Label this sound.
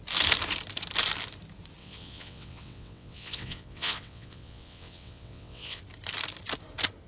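squishy filling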